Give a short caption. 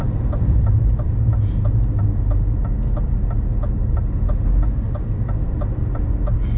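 Inside the cab of a Scania 500S truck.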